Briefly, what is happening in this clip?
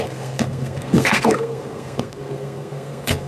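Slime being handled.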